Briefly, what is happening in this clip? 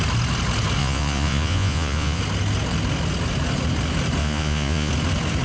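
A vehicle engine running at a steady idle.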